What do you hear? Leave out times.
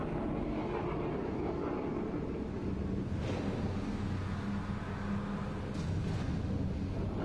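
Loud wind rumbling and buffeting the microphone over the loudspeaker soundtrack of a nighttime lagoon water show.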